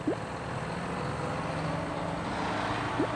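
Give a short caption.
A John Deere tractor's diesel engine running and building up as the tractor pulls away with a mounted maize planter.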